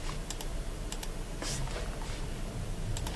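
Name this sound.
computer keyboard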